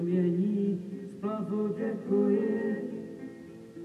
praha, museum of communism - muzeumssong